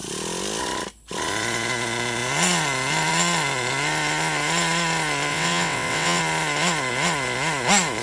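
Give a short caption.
Traxxas Slash Nitro RC truck's small two-stroke nitro engine, breathing through an aluminum R.O.A.R. resonator tuned pipe.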